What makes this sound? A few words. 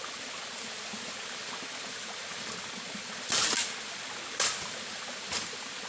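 stream and brush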